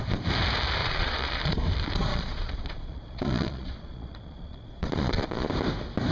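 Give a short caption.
Aerial fireworks display: shells bursting in a rapid, unbroken string of bangs.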